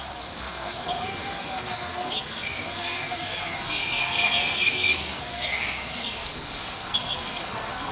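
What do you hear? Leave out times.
Birds chirping.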